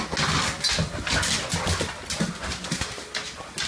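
Dogs play-fighting: scuffling and short dog noises in quick, irregular bursts that thin out toward the end.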